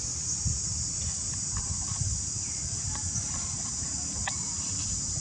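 Insects buzzing in a steady high-pitched drone over a low rumble, with one sharp click about four and a half seconds in.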